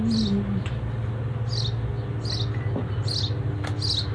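Five short high chirps repeating roughly once a second, each sliding down in pitch, over a steady low hum.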